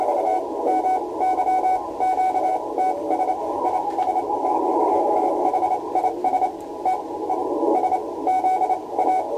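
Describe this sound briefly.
Incoming Morse code (CW) heard through a ham radio receiver: a single-pitch tone keyed on and off in dots and dashes over band hiss.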